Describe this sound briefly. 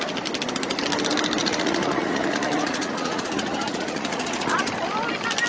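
Busy city street ambience: the indistinct chatter of many pedestrians talking, over the steady sound of traffic passing through a crossing.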